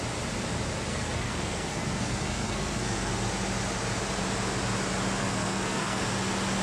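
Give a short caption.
MNTOOLS two-head wide-belt sanding machine running, a loud steady rushing hiss of the abrasive belts working a laminated board.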